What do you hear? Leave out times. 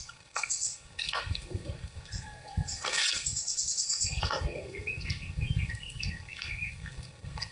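Cats eating from bowls: scattered clicks and smacks of chewing kibble and wet food.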